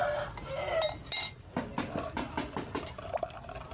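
Metal spoon scraping around a ceramic bowl as tamarind sauce is spooned out, then a quick run of sharp clinks, about five a second, as the spoon knocks against the bowl.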